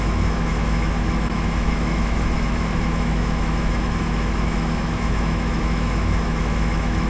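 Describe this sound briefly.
A steady low droning hum with a layer of hiss, unchanging throughout, with many steady tones stacked over a strong low rumble.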